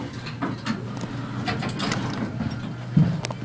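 Inside a Westinghouse traction elevator car: a steady low hum with a run of irregular mechanical clicks and rattles, and one louder thump about three seconds in.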